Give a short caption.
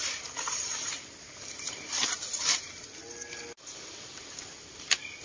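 Rustling of dry rice stalks and surrounding grass as rice panicles are picked by hand and gathered into a bundle. It comes in irregular bursts with scattered sharp clicks.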